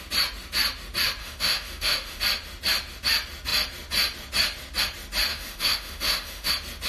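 A woman's short, forceful exhales blown through pursed lips, repeated in an even rhythm a little over two a second. This is a pumping breathwork exercise: each out-breath is forced while the in-breath is left passive.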